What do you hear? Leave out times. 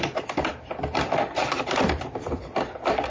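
Irregular clicks, knocks and scrapes of hands working in the plastic battery compartment of a CyberPower UPS, handling the battery leads and the sealed lead-acid battery.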